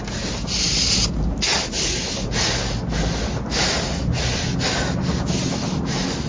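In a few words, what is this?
breathing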